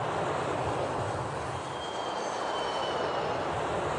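Four-engine jet airliner's engines running as it comes in to land: a loud, steady rush of noise with a faint high turbine whine that drifts slightly downward in pitch.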